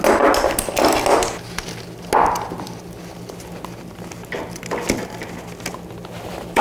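A series of sharp knocks and clatters as the long glued rail boards are handled on the floor and a locking face clamp is set across the seam. The loudest is a single sharp knock about six and a half seconds in.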